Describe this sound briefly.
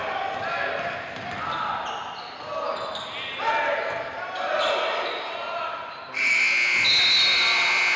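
Basketball dribbling on a hardwood gym floor under the voices of crowd and players.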